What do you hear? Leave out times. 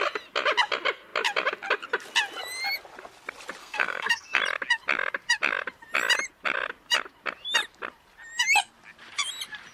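Eurasian coots calling.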